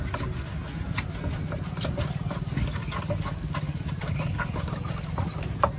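Wooden pestle knocking irregularly in a wooden mortar as green papaya salad is pounded and stirred with a spoon, a few sharper knocks near the end. A steady low rumble runs underneath.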